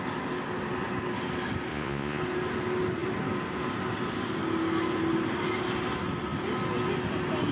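Norfolk Southern diesel freight train running by, a steady rumble of locomotive engines and rolling wheels with a few steady humming tones over it.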